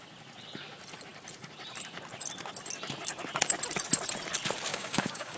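Footsteps of a person and a dog on a dirt trail strewn with dry leaves: quick uneven crunches and pattering that grow louder as they approach and pass close by, loudest about three and a half seconds in.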